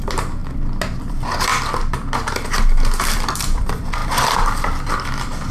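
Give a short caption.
Plastic-wrapped trading card packs being torn open and their wrappers crumpled by hand: irregular bursts of crinkling and ripping.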